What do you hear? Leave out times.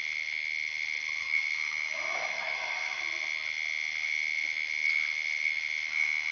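Steady shrill night chorus of insects and frogs at a waterhole: one piercing high tone with fainter layers above it, running unbroken. Faint splashes and trickles of water from an elephant drinking come and go over it.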